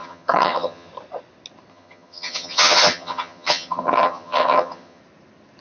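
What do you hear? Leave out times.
Deck of Lenormand cards being shuffled by hand: several short bouts of cards rustling and flicking against each other, with brief pauses between them.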